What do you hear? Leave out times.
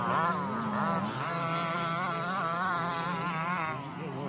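Several radio-controlled 2WD Baja buggies racing together, their small engines revving up and down over and over as they accelerate and brake around the track.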